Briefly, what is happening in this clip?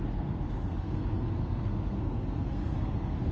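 Steady low rumble of road and engine noise inside a car cruising at highway speed on a wet freeway.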